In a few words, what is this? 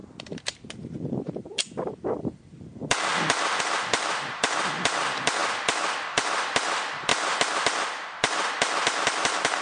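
rifle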